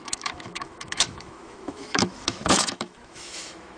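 Clicks, knocks and rattles from handling the wooden case of a hand-crank Singer sewing machine at its latch, loudest in a cluster about two to three seconds in, over a faint steady hum.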